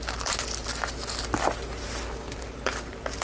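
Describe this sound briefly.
Clear plastic shrink-wrap being peeled off a tarot deck box, crinkling in faint, scattered crackles.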